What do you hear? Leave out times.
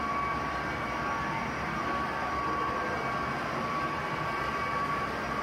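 HO-scale model freight trains running on the layout: a steady motor whine and rolling rumble that grows gradually louder.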